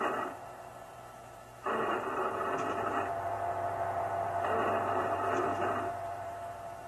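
Experimental noise piece: bursts of hiss about a second and a half long, repeating roughly every three seconds, over a steady low hum and a steady tone.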